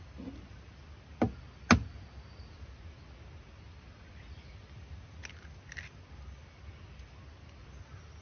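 An egg being cracked: two sharp taps of the shell about half a second apart, then fainter clicks a few seconds later as the shell is split open over the bowl.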